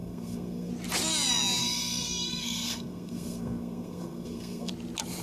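Baitcasting reel's spool whining through a long cast of a heavy swimbait, falling in pitch and then cut off abruptly about two and a half seconds in, with a sharp click near the end. A steady low hum runs underneath.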